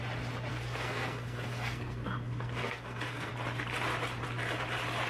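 Packing wrapping crinkling and rustling continuously as a large glass candle jar is unwrapped by hand, with many small crackles.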